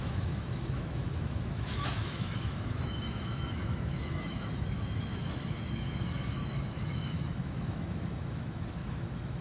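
R68-series New York subway train rolling slowly into the station with a steady low rumble. Thin high wheel squeal rings from about two and a half seconds in and fades near the end, with a brief hiss about one and a half seconds in.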